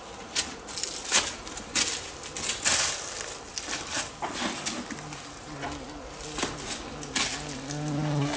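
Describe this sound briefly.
Irregular footsteps, scrapes and rustling of a person scrambling down a rocky slope through dry brush.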